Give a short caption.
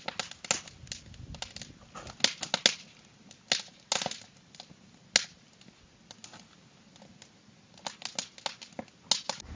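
Wood fire crackling in a small steel camp stove: irregular sharp pops and snaps over a faint background.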